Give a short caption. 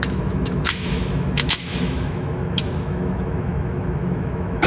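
Sig Sauer P938 subcompact 9mm pistol firing two strings of shots, each shot echoing.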